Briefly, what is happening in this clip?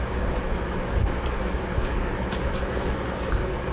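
Close-up eating sounds: scattered soft clicks and smacks of chewing and of fingers picking at fried tilapia, over a steady low hum.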